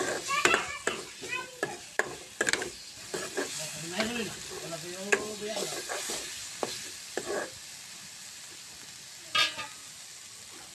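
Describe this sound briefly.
Metal spatula scraping and clacking against a metal karahi as a thick masala paste is stirred and fried down.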